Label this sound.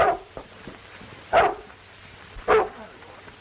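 dog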